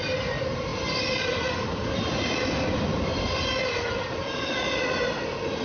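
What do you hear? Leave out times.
CSX intermodal freight cars rolling past at speed, with a steady rumble of wheels on rail and a high, wavering squeal from the wheels that swells and fades car by car.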